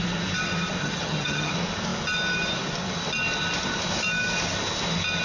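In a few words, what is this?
steam locomotive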